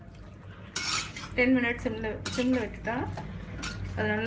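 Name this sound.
spatula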